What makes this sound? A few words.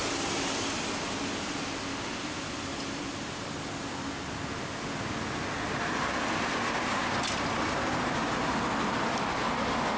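motorcycle engine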